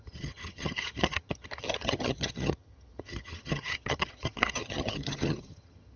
A piece of wood is rubbed and then banged on another piece of wood